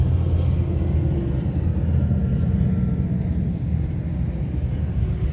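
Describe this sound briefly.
Steady low engine drone that shifts slightly in pitch and strength.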